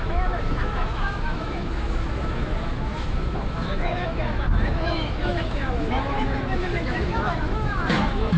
文心第一黃昏市場, Nantun Dist., Taichung City - walking in the Evening Market
walking in the Evening market, Traffic sound
Nantun District, Taichung City, Taiwan